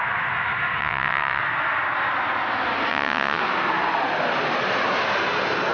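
Jet airliner's engines at takeoff thrust as it lifts off and climbs away: a steady, loud rushing noise with a faint whine that slowly falls in pitch.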